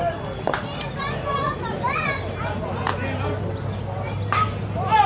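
Several people calling and chattering across an open softball field, with a few sharp knocks in between.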